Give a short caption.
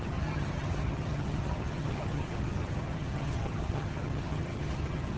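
Steady rain falling on a flooded bus terminal yard: a continuous even hiss with a low rumble underneath.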